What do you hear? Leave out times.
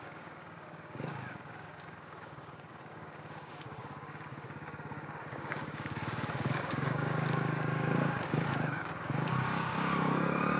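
Customized 50cc Honda Dream's single-cylinder four-stroke engine running while ridden over a dirt track.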